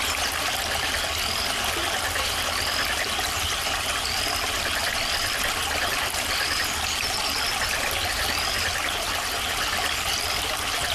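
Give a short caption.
Steady trickling water in a fish aquarium, over a low hum.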